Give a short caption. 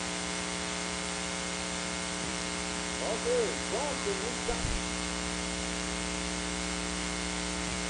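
Steady electrical hum made of several fixed tones over an even hiss.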